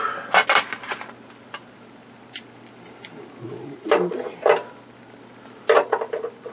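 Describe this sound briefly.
Metal wrench sockets clinking and clattering as they are picked out and tried for size on a bolt, in several short bursts of clicks with quiet gaps between.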